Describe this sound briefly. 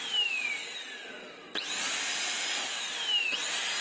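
AGARO 33423 handheld dry vacuum cleaner running with a steady motor whine and rush of air as its crevice nozzle is worked over the fabric of a hair-covered handbag.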